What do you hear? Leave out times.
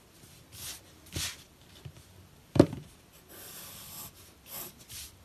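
Graphite pencil scratching on drawing paper in short, light sketching strokes.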